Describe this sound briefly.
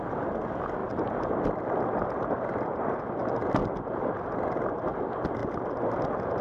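Wind rushing over the microphone and the rolling noise of a bicycle ridden along a cracked asphalt path, with scattered knocks and clicks as it rides over the cracks.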